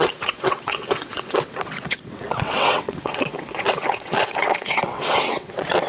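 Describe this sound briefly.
Close-miked chewing of a mouthful of spicy kimchi pasta: a dense, irregular stream of small mouth clicks and smacks.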